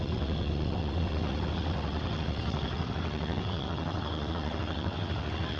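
Douglas A-1 Skyraider's Wright R-3350 eighteen-cylinder radial engine running steadily as the aircraft taxis, with an even propeller beat.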